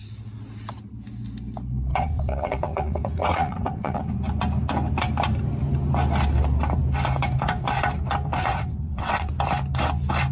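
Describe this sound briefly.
A metal oil filter housing cap on a Toyota 3.5 L V6 being screwed back on by hand, its threads scraping and rubbing. The turning brings scattered clicks.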